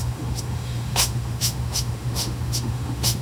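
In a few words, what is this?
paintbrush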